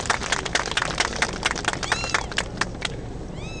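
Audience clapping, thinning out near the end. Over it a hawk gives two short, high, arching calls, one about one and a half seconds in and one near the end.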